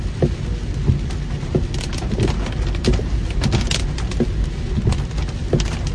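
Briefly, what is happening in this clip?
Heavy rain on a moving car, over the low rumble of the car on the road.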